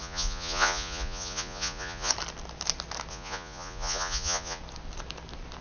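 Foil trading-card booster pack wrapper crinkling as fingers work it open, in irregular crackles with a louder stretch about three and a half seconds in.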